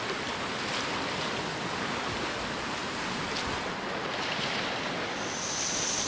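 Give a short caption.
Whitewater rapids on the Upper Tryweryn rushing and churning around a kayak, heard from boat level as a steady loud roar of water.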